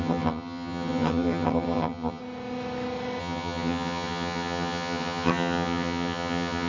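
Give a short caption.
Sawdust wood-block press machine running: a steady machine hum with scattered clicks and knocks, the hum dropping away briefly a few times.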